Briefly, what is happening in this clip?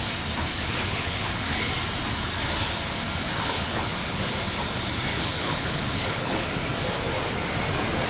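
Steam-hauled train running into the station.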